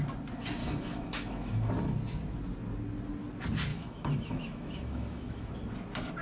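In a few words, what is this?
chicken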